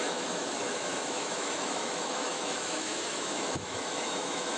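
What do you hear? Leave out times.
Handheld hair dryer running steadily, a loud continuous rush of air and motor noise as it is worked over the hair with a round brush. A few brief low rumbles break in now and then.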